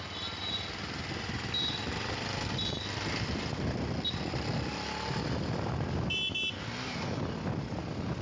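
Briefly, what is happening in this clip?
Motorcycle running along a road with heavy wind rush on the microphone. Short horn beeps sound several times.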